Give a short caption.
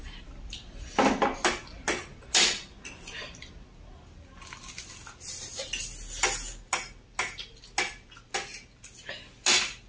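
Mukbang eating sounds: bites of bread pizza and a spoon clinking and scraping on plates, heard as scattered sharp clicks that come in clusters. A loud thump opens it.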